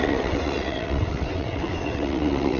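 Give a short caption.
Double-stack intermodal freight cars of a BNSF Z train rolling past at close range, wheels clattering on the rails.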